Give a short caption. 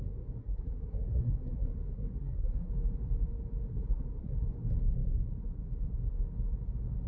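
Car driving along, with a steady low rumble of tyres and engine and a faint hum.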